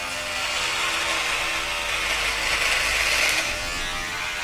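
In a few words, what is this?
beard trimmer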